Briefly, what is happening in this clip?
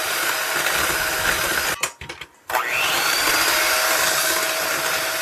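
Electric hand mixer running steadily, its beaters whirring through heavy cream in a stainless steel bowl as it whips toward stiff peaks.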